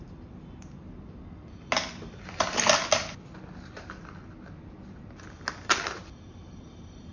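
Aluminium Nespresso coffee capsules and their cardboard sleeve being handled over a clear acrylic storage box: short bursts of light metallic clinks and cardboard rattle, about one and a half to two and a half seconds in and again around five and a half seconds in.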